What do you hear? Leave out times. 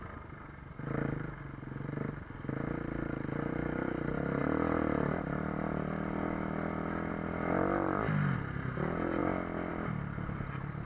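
Motocross dirt bike engine revving up and falling back again and again as the throttle opens and closes.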